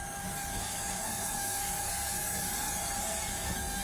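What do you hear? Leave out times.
Richpeace CNC rotary-head sewing machine stitching a duvet, its sewing head running at a steady speed with a high motor whine.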